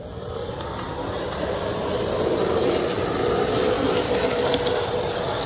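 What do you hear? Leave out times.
G scale model train running along outdoor track, its wheel and motor noise building as it nears.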